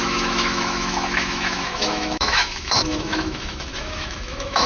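Metal spatula scraping and clanking against a steel wok as eggs are scrambled, over the sizzle of frying egg. There are two sharp clanks, about three seconds in and near the end.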